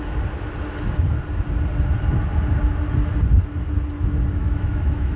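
Boeing 787-9 jet engines running at taxi power as the airliner rolls along the taxiway: a steady hum with a held tone over an unsteady low rumble.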